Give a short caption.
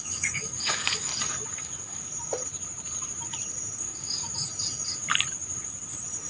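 Steady, very high-pitched trilling of insects, with a few short rustles and clicks of handling.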